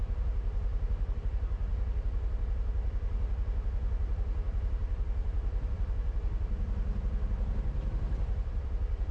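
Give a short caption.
2022 Polaris Ranger XP 1000 Northstar's twin-cylinder engine running at a low, steady idle, heard from inside the closed cab.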